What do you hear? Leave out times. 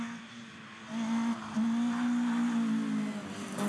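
Opel Astra GSi rally car's engine revving hard, its pitch climbing and dropping again and again through gear changes and lifts for the bends.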